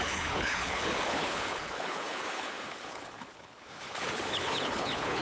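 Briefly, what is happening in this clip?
Birds calling in a dense, busy mix.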